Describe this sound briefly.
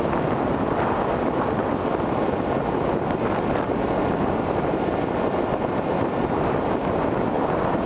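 Onboard sound of a Multiplex Easystar RC plane in flight: a steady, dense rush of air, with a faint drone from its 2000KV brushless motor and 6x4 pusher propeller.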